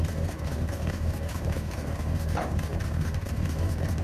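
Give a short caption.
1966 Plymouth Barracuda's 318 V8 with a two-barrel carburettor idling steadily as it warms up after a cold start. Occasional light ticks sound over the idle.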